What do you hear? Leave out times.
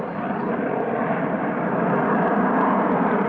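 Eurofighter Typhoon jet fighter flying a display pass overhead, its twin jet engines giving a loud, continuous rushing roar whose pitch glides as it moves.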